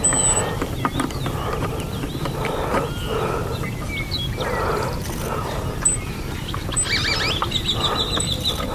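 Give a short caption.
Steady wind noise on the microphone, with scattered bird chirps and occasional light clicks of a hand nut driver turning the screws on a small wind turbine's generator end cap.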